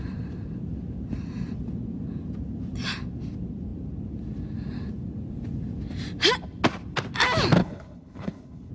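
Hand-to-hand sparring on a floor mat: after a stretch of steady low background hum and soft movement, about two-thirds of the way in comes a quick flurry of thuds and gasps as a body is thrown down onto the mat.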